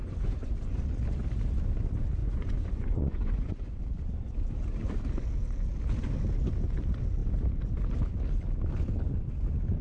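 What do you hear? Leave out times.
Wind rushing over the microphone of a bar-mounted camera on a mountain bike descending at speed, with the tyres rumbling and crunching over loose rocks and gravel and the bike rattling in many short clicks.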